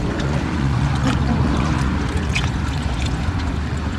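Steady low hum of a small boat's motor. Over it, a few short wet slaps and splashes come from a pile of live fish and water in the boat as they are handled, the clearest about a second and two and a half seconds in.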